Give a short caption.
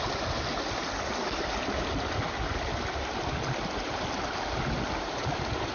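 Steady rushing of flowing water, like a stream, with a few faint sharp clicks.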